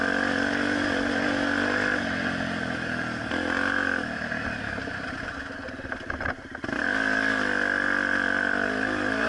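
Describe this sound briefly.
Honda XR250 Tornado's single-cylinder four-stroke engine heard from on the bike, revving up and down as the rider works the throttle and gears around the dirt track.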